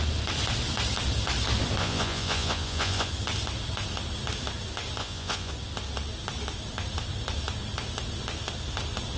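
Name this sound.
TIG welding arc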